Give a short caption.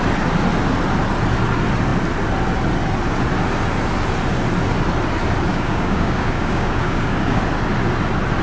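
Steady road traffic noise with vehicle engines running.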